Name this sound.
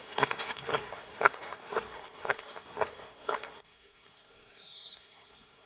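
footsteps, car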